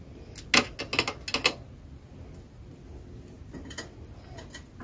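A bicycle pedal being screwed into the crank arm by hand, making light clicks: a quick run of them about half a second in, then a few scattered clicks later.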